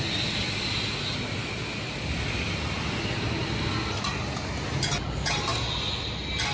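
Steady background rumble. From about three and a half seconds in come several bunches of sharp plastic clicks and rattles as a ready meal in a plastic tray is handled and taken out of a vending machine's pickup compartment.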